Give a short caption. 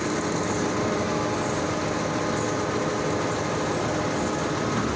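Hunkeler book-making paper line running slowly, at about 70 metres a minute: a steady mechanical din with several held tones, and a low thud now and then.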